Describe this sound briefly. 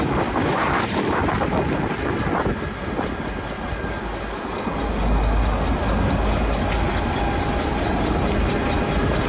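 Heavy truck diesel engine idling steadily: the DAF XF106 460's PACCAR MX-13 six-cylinder.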